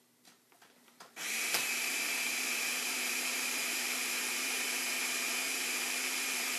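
Ninja blender switched on about a second in and running steadily with a high whine, blending a thick frozen protein shake.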